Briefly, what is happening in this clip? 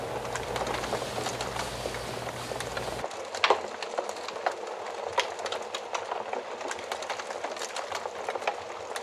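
Fire crackling steadily, a soft hiss studded with frequent sharp pops and snaps.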